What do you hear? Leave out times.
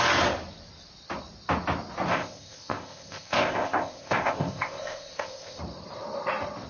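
Irregular knocks, taps and rattles of corrugated metal roofing being worked on and handled.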